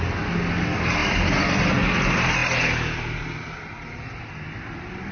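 Motorcycles passing close by on a city road. The engines grow louder to a peak about two and a half seconds in, then fall away quickly as they ride off, over steady traffic noise.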